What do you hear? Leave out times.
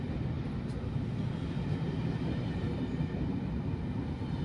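Passenger coaches of a departing railtour rolling slowly past on the platform road.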